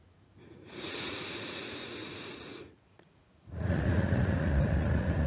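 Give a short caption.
A woman's slow, audible deep breathing, paced as a labour breathing exercise: breathe in for a count of two, out for a count of three.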